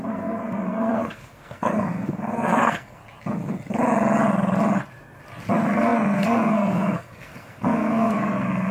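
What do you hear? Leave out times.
Dogs growling as they play-fight over a toy.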